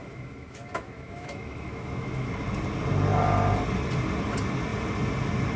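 Gas furnace's draft inducer motor running with a steady low hum that swells a little about halfway through. There is a sharp click about a second in and a few faint ticks as the igniter and its wiring are handled for a meter check.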